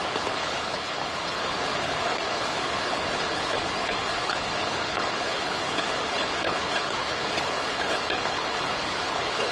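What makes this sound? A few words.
knife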